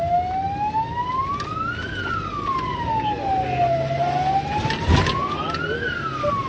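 Emergency-vehicle siren wailing slowly up and down, about four seconds per rise and fall, heard from inside the moving vehicle's cabin over engine and road rumble. A short thump comes about five seconds in.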